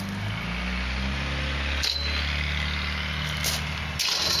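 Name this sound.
swing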